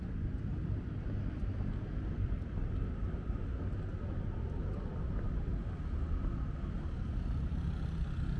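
Steady city street noise: a continuous low rumble of passing traffic.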